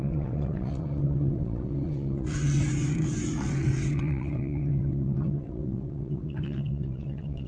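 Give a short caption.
Boat engine running steadily at idle, a constant low hum.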